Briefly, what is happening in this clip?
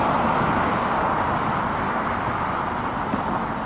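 A jet airliner's engines passing close by.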